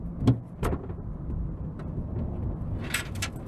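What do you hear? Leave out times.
Scattered clicks and knocks of hardware being handled inside a vehicle.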